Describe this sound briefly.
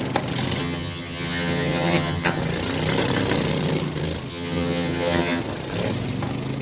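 Small lawn mower engines of pro-modified derby mowers running and revving up and down.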